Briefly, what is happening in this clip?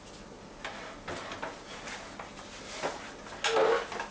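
Dishes and a kitchen knife being handled on a wooden table: scattered knocks and clinks.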